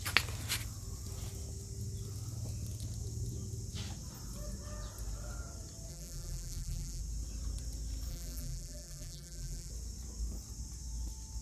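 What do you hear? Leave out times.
Burning matchsticks crackling with many small quick ticks, against a steady high hiss, with chickens clucking in the background.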